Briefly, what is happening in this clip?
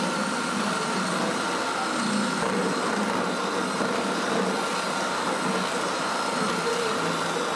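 A machine running steadily, with a constant whine over a rough, crunching, scraping noise.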